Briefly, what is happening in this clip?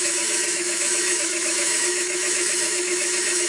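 Benchtop metal lathe switched on with a click.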